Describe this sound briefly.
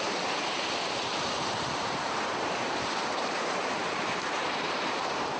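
Ocean surf.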